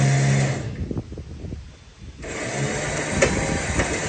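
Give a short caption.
Winch motor pulling a utility pole upright on its cable, with a steady hum under load. It runs in two pulls.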